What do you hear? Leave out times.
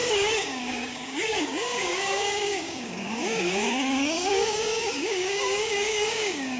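Small two-stroke nitro engines of 1/8-scale RC trucks racing at high revs.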